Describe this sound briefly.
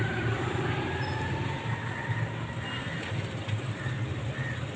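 Crows cawing now and then, short harsh calls scattered through, over a steady low rumble.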